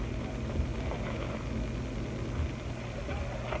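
A steady low hum with a constant background hiss, unchanging throughout.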